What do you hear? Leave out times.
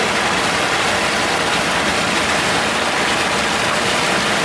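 Running water pouring over a small cascade, a steady, even rush.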